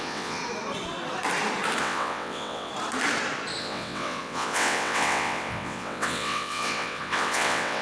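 Squash rally in a hall: the ball is struck by rackets and cracks off the court walls in sharp, irregular knocks about a second apart, with short squeaks of court shoes on the wooden floor.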